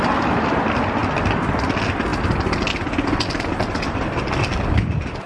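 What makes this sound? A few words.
street traffic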